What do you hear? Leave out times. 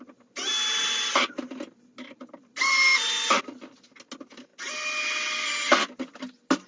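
Cordless drill/driver running at low speed, driving screws into a plastic crate's panels.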